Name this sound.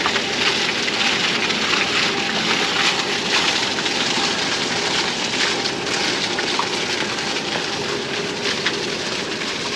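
fountain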